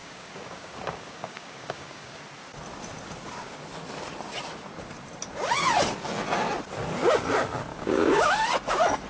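Zipper on a tent's window cover being pulled along in several long rasping strokes whose pitch rises and falls, the loudest stretch starting about five and a half seconds in. A few light clicks come about a second in.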